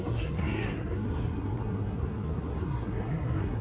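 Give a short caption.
Steady low rumble of a jet airliner cabin in flight, the constant engine and airflow noise, with occasional light clicks over it.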